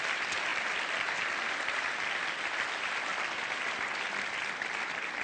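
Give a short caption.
Studio audience applauding steadily.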